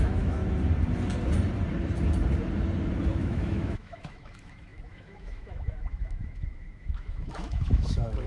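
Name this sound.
vehicle interior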